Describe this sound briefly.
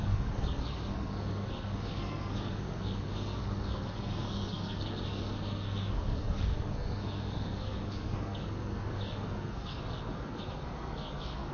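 Small birds chirping in short, high, repeated notes, over a steady low hum.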